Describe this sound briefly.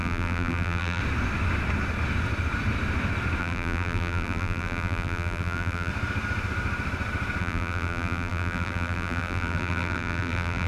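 ATV engine running steadily at low speed as the quad drives over a bumpy grass track, with a few short knocks from the machine along the way.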